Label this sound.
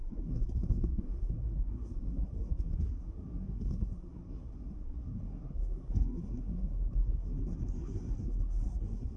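car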